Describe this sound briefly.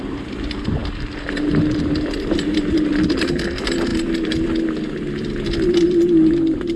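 KugooKirin G3 electric scooter ridden over a rough dirt trail.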